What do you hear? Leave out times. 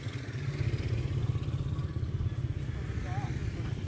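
A vehicle engine idling steadily with a low rumble, with a few short voices and a click over it.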